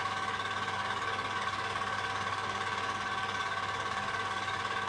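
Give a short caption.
Film projector running: a steady mechanical whirr with constant high whining tones and a low hum, unchanging throughout.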